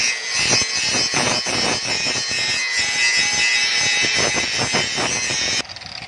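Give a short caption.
Angle grinder with an abrasive disc grinding rust off an old steel billhook blade, a steady harsh grinding.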